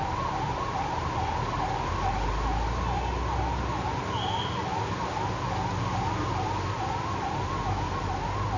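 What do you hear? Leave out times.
Emergency vehicle siren on a fast yelp.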